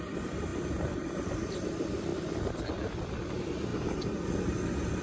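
Motorcycle running at a steady speed, heard from the rider's seat, with a steady rush of wind and road noise.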